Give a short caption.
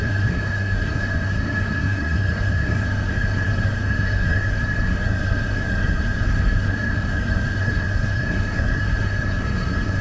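Steady engine drone heard from aboard the filming aircraft: a constant low rumble with several high, steady whining tones over it, never changing.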